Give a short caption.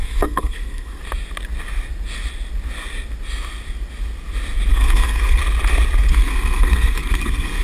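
Sled sliding down a snowy slope: a steady hiss and scrape of snow under the sled.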